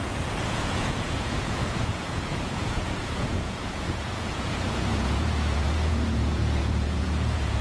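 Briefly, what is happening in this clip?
Waterfall in high flow: a steady, loud rush of water pouring over the falls and churning below.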